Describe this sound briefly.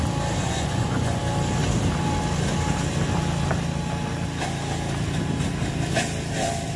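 Small engine of a homemade walk-behind brush mower running steadily.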